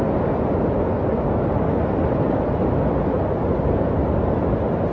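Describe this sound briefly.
Muddy flash-flood torrent rushing past: a steady, low rushing noise of fast floodwater that does not let up.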